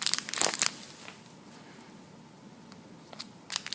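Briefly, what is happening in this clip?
Thin clear plastic bag crinkling as it is handled: bursts of rustling and crackling, with single sharp crackles between the bursts.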